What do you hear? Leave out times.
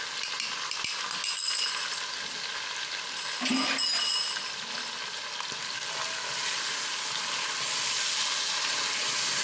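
Quail pieces sizzling as they fry in oil with a ginger-garlic and ground-spice masala in an enamelled pot, a wooden spoon stirring and knocking against the pot.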